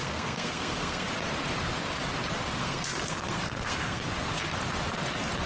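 Steady rain falling, with scattered sharper drips and taps now and then.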